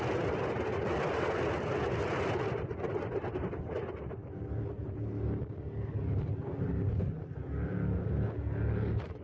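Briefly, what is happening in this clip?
Powerboat running at speed: a loud, steady rush of wind and spraying wake.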